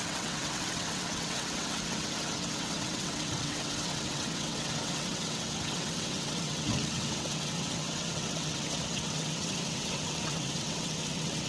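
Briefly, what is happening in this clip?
Water from a rock fountain splashing steadily into its pond, over a steady low hum, with two faint knocks.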